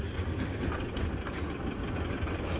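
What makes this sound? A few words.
diesel locomotive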